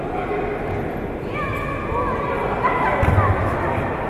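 Short shouted calls from voices in a large sports hall over a steady crowd din, with a dull thud about three seconds in as a judoka is taken down onto the tatami.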